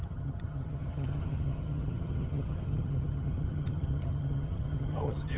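Steady low rumble of a 1989 Toyota Corona GLi's 2.0-litre 3S-FE engine running at low speed, heard from inside the cabin, with a couple of faint clicks.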